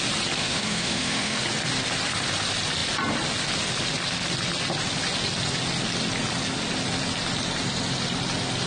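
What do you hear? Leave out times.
Small mackerel (ikan cue) frying in hot oil in a wok.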